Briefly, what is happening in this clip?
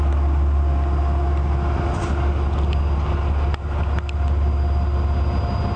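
Metro-North GE Genesis P32AC-DM diesel locomotives at close range in hard rain.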